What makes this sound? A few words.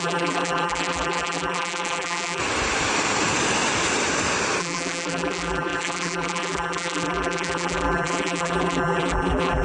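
ocean waves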